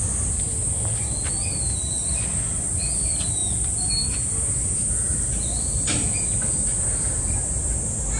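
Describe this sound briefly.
A steady high-pitched insect drone with many short high chirps at irregular intervals, over a low outdoor rumble.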